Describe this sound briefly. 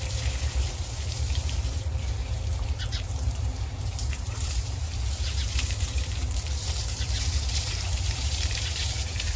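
Water from a garden hose spraying onto a buffalo's back and splashing and trickling on wet brick paving, a steady hiss over a steady low rumble.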